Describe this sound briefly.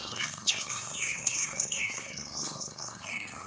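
Bird chirping: short, high notes that sweep downward, repeated in quick clusters, over a faint steady hum.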